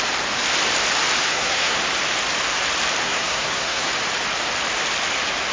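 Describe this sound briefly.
Sea water washing over and around shore rocks: a steady rushing hiss of small waves that swells gently now and then.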